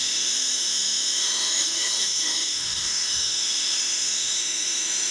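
Dremel rotary tool running at a steady high whine while grinding the cut-off ends of nails in a board, rounding off the tips that the cutting left out of round. A brief knock just after the start.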